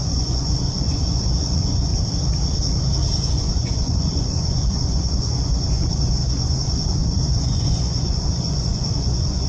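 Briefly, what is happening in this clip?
Insect chorus: a continuous high-pitched drone that holds steady throughout, over a steady low rumble.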